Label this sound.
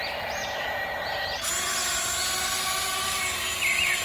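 RC excavator motor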